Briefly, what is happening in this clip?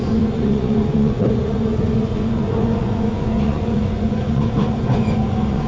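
Kawasaki C151 metro train heard inside a motor car: the GTO-VVVF inverter and traction motors whine over a steady rumble of wheels on rail.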